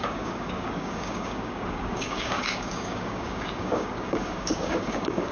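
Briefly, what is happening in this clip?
Someone eating a fried momo topped with sausage.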